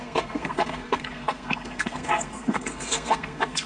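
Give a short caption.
Close-up mouth sounds of a person eating fatty braised pork belly: wet chewing, lip smacks and mouth clicks in an irregular stream, with a few louder, longer smacks.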